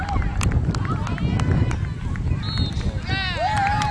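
Spectators shouting from the sideline of an outdoor soccer game, with a longer, louder shout near the end as the attack reaches the goal. A low rumble of wind and camcorder handling runs under it.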